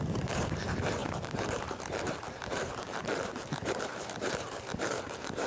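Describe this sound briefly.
Hoofbeats of a horse loping through soft, deep arena dirt.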